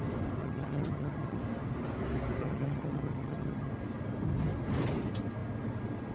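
Steady engine and road noise of a sleeper coach on the move, heard from inside the cab. A brief louder whoosh comes about four and a half seconds in.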